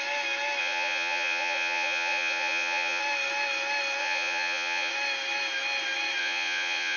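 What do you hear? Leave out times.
12-volt DC linear actuator's motor whining steadily as it extends and pushes a greenhouse vent panel open.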